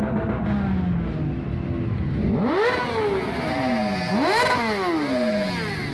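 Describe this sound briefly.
Motorcycle engines, sport bikes among them, being revved over and over, several at once. Their pitch sweeps up and drops back in quick repeated blips.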